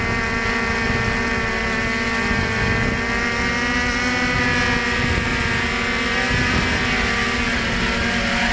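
FPV quadcopter's motors and propellers whining steadily as it comes in to land, heard from the drone's own camera. Near the end the pitch briefly rises, then the motors spin down and the sound fades as it sets down on the asphalt.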